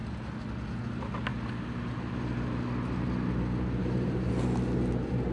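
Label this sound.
vehicle engine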